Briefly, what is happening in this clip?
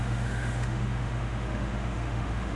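Engine of a boom lift running steadily at an even, unchanging hum.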